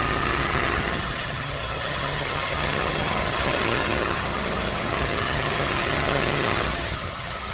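Mitsubishi MR Triton's turbo-diesel engine revving under load as its mud-caked tyres churn through a muddy rut, the engine note rising and falling, with a low thud roughly every second.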